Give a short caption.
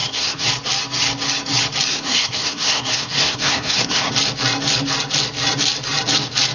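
Strip of abrasive paper rubbed back and forth by hand over the rusty iron of a WWI German Ersatz bayonet, scouring off rust.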